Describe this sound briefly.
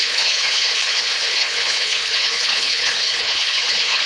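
Vegetables sizzling in a pot on a gas stove: a steady hiss.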